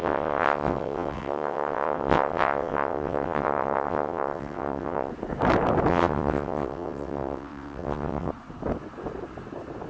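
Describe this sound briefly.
A train passing close by.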